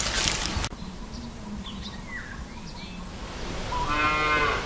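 Hot tea pouring from a samovar's tap into a glass, cut off abruptly about a second in. Then a few faint bird chirps, and near the end a cow mooing once for about a second.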